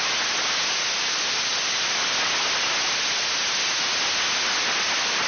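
A long string of Chinese firecrackers (bianpao) going off, the bangs so rapid and dense that they merge into one continuous loud crackle.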